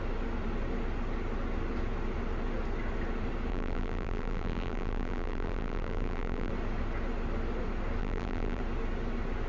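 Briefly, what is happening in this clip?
Steady engine and road noise inside a moving bus: a constant low rumble with an even hum.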